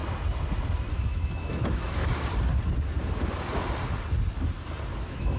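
Wind buffeting the microphone over water rushing and splashing along the hull of a 1937 22 Square Meter sailboat driving under sail, with spray breaking off the bow now and then.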